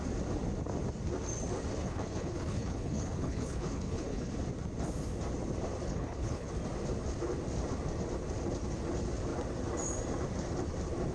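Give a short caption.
Running noise of an Indian Railways passenger coach heard from its open doorway: a steady heavy rumble of steel wheels on rail with clatter over the track. A few brief, faint high wheel squeals come and go.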